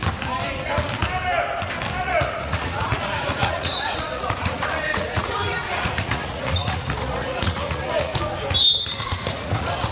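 A basketball bouncing again and again on a sports hall floor, with players' and spectators' voices echoing around the hall.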